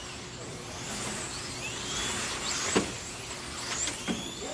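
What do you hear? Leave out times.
Slot cars racing: their small electric motors whine in many overlapping rising and falling sweeps as the cars speed up and slow down around the track.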